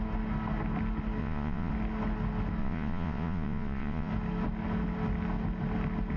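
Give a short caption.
Racing boat engine running at a steady high pitch.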